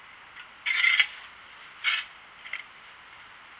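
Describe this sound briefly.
Pitchfork tines driven into a pile of dry leaves.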